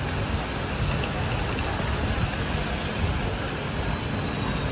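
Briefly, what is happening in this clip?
Wind rumbling on the microphone over the general hubbub of a busy pedestrian street.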